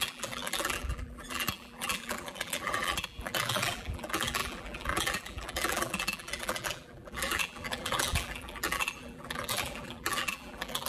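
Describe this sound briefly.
Plastic marbles rolling and clattering through a plastic building-block marble run: a constant run of clicks and rattles as the balls drop through chutes and knock against the track.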